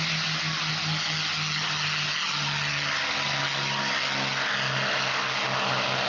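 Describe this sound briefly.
Piston-engined propeller aircraft running loud and steady, a low engine drone under a dense rushing noise, the drone wavering slightly in pitch.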